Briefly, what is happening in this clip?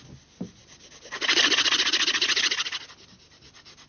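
A hand tool working the wooden hull of a boat.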